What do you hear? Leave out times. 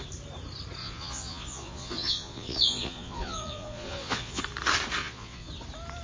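Chickens clucking now and then.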